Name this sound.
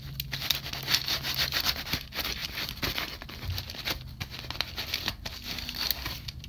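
aerosol spray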